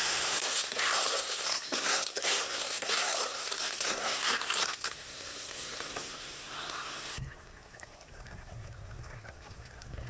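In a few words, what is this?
wok frying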